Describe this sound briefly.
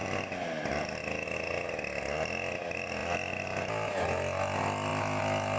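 Two-stroke chainsaw running and revving over and over, its pitch rising and falling as it cuts into an oil palm trunk.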